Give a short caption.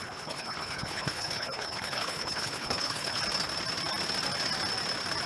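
Hades 360 roller coaster train running along the wooden track overhead.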